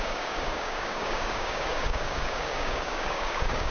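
Rushing mountain stream: a steady, loud rush of water, with wind rumbling unevenly on the microphone.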